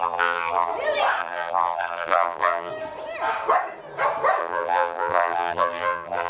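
Several shelter dogs barking and yipping from their kennels, the barks overlapping with no break.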